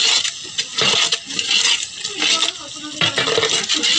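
Long metal spatula stirring and scraping a thick spice masala in a large aluminium cooking pot, in irregular strokes with a couple of sharp clinks against the pot, while the masala sizzles as it fries.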